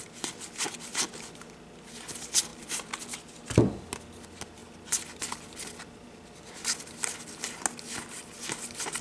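Board game cards being flipped quickly through by hand from one fanned handful to the other, a run of light, irregular card snaps and slides, with one soft thump about three and a half seconds in.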